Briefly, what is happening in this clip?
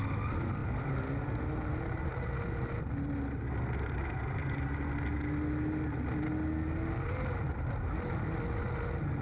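Race car engine running loud and steady, its pitch drifting slightly up and down, with no revs to speak of.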